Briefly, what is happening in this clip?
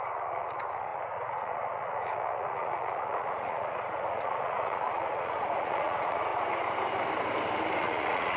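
Freight train of flat wagons loaded with concrete sleepers rolling along the track, its wheels running on the rails in a continuous noise.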